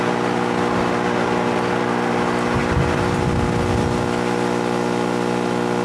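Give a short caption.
A steady, even hum made of several fixed tones, with a couple of soft rushing swells and a few low bumps of wind on the microphone.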